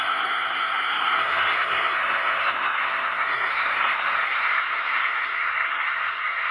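Class 43 HST power car W43002's diesel engine running close by as the power car moves past: a loud, steady rushing noise that eases slightly near the end.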